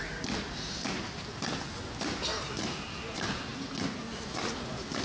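Soldiers' boots stamping on stone paving in unison as a coffin-bearing honour guard marches in funeral-march step, a sharp stamp a little under twice a second, evenly spaced.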